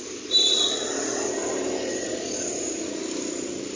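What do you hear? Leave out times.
Steady motor-scooter traffic and engine noise heard from a passenger seat on a motorbike in city traffic.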